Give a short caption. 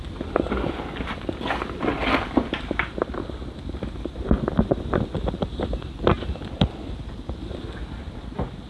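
Footsteps crunching over broken plaster and debris on a wooden floor: irregular crackles and knocks.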